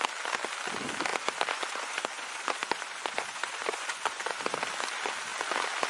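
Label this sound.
rain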